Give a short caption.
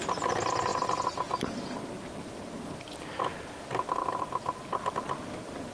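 Rapid chattering calls from a small forest animal in two bouts.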